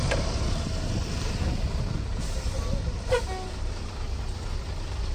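Heavy diesel vehicle engine running with a steady low rumble, as the stuck lorry is pulled out of the mud. About three seconds in there is one short, sharp pitched sound over it.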